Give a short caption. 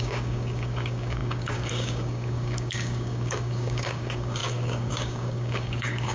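Close-miked chewing of a pork carnitas taco, with many short, sharp mouth clicks and small crunches. A steady low hum runs underneath.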